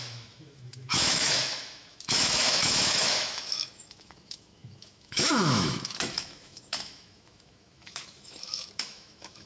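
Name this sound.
impact wrench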